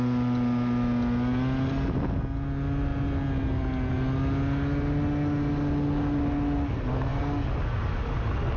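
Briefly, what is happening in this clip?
Scooter engine pulling away from a stop.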